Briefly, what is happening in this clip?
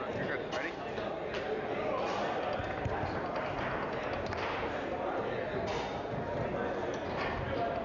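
Foosball ball and rods in play: short sharp knocks and clacks as the ball is struck by the players' men and hits the table, over a steady murmur of talk in a large hall.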